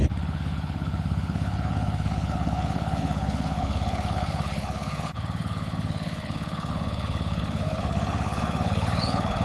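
White riding lawn mower's engine running steadily, starting about half a second in.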